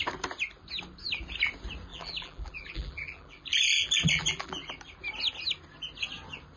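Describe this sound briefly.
Young Noiler chickens peeping and cheeping, many short high calls overlapping.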